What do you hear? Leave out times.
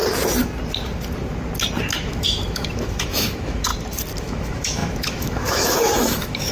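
A person slurping from a bowl of hot malatang.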